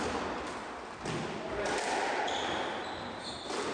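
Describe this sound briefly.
Squash rally.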